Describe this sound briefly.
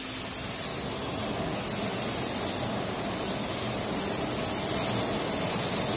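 Automatic stretch-wrapping pallet machine running: a steady mechanical hum from the turntable and powered pre-stretch film carriage.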